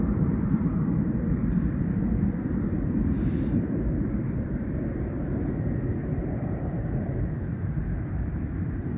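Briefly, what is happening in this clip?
Airplane passing overhead: a steady low rumble that slowly grows fainter.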